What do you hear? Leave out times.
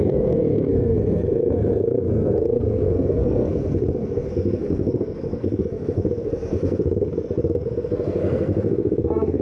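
Kawasaki Ninja 250 with an aftermarket Hedon exhaust being ridden.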